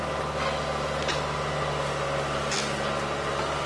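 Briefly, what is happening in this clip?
John Deere 110 excavator's diesel engine running steadily as it works against the cottage's wood frame, with a few sharp knocks and cracks.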